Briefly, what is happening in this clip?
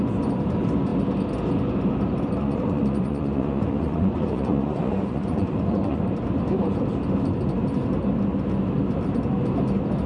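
Cabin noise of a Tobu 100-series Spacia limited express train running at speed: a steady rumble with a faint, even hum.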